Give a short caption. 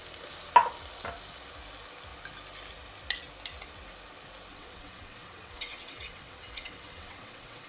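Oil sizzling as sliced onions and ginger-garlic paste fry in a metal pot, stirred with a metal slotted spoon that clinks and scrapes against the pot now and then.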